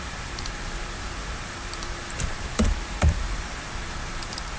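Computer keyboard and mouse clicks from editing code: a few light scattered clicks, then two louder knocks about half a second apart around three seconds in.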